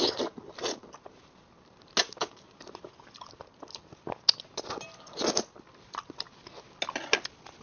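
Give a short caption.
A person chewing and biting into braised fish, with wet, crunchy mouth sounds in irregular bursts, picked up close by a clip-on microphone.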